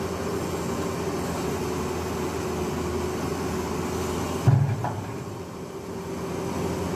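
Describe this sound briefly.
Excavator's diesel engine running steadily, with three heavy knocks.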